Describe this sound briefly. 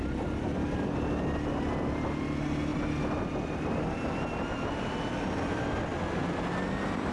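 Arctic Cat 650 V-Twin ATV engine running under way, its pitch rising and falling as the rider speeds up and slows, with a rush of wind noise over the microphone.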